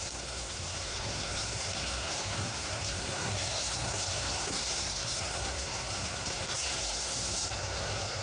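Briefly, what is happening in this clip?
Batter-coated potato sticks deep-frying in hot refined oil: a steady sizzle with occasional sharper crackles.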